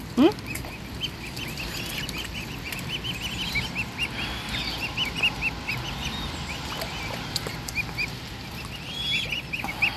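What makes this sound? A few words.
cygnet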